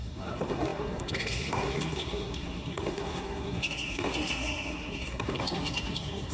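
A tennis serve and rally on an indoor hard court: about six sharp racket-on-ball hits roughly a second apart. Between the hits, shoes squeak on the court surface.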